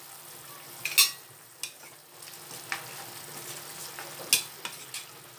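A plastic spoon stirring chunks of apple, potato, carrot and pork in a simmering pot of curry, with scrapes and knocks against the coated pan over a steady bubbling sizzle. A loud clatter comes right at the start, then a handful of sharper knocks as the stirring goes on.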